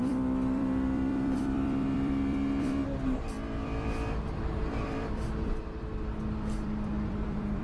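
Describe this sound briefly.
Honda Civic's B16A1 1.6-litre DOHC VTEC four-cylinder heard from inside the cabin, pulling through a gear with its pitch slowly rising.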